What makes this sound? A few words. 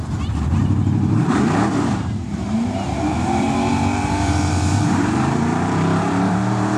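race cars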